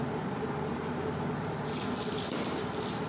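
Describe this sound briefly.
Paper being handled on a tiled floor.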